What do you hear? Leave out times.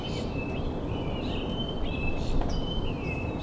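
Many small birds chirping and calling at once, a dense chorus of short high chirps and trills over a steady low background rush of outdoor noise, growing louder in places.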